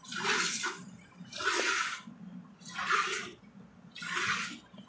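Cow being milked by hand: streams of milk squirt hissing into a steel bucket already frothy with milk, in four strokes about one every 1.3 seconds.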